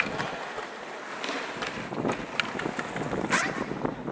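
Skateboard wheels rolling on smooth stone ground, with several sharp clacks of the board's tail and wheels hitting the ground during flatground tricks; the loudest clack comes about three and a half seconds in.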